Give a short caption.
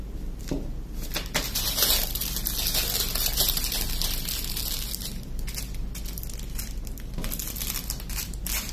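Small plastic bags of diamond painting drills crinkling as they are handled, with many light clicks.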